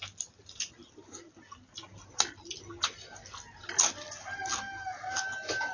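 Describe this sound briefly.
Close-up eating sounds: chewing and lip-smacking as rice is eaten by hand, heard as many small sharp clicks.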